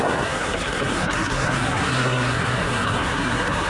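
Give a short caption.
Kioti compact tractor's diesel engine idling steadily.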